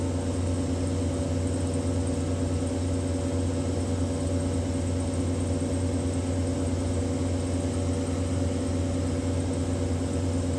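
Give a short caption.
Diesel engine on a standing passenger train idling steadily with a low, even hum.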